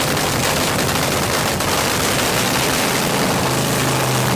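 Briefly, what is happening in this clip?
Supercharged nitro-burning V8 of a fuel altered drag car running at a loud, crackling cackle idle through its open zoomie headers.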